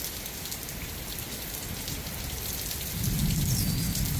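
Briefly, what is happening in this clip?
Heavy rain falling steadily.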